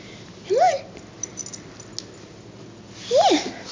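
A dog whining twice, two short cries about two and a half seconds apart, each rising then falling in pitch.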